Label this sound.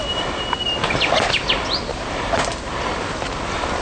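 footsteps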